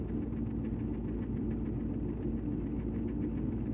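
Ford F-150 engine idling steadily, a low even hum heard from inside the cab.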